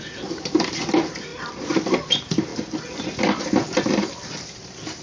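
Two Russian tortoises jostling during courtship: irregular knocks of shell against shell and scratchy scrabbling of claws in coconut-chip bedding as the male pushes onto the resisting female. The loudest knock comes about half a second in, with a cluster of knocks near the end.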